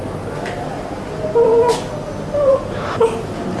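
Newborn baby giving a few faint, short whimpers: one about one and a half seconds in and two briefer ones near the end.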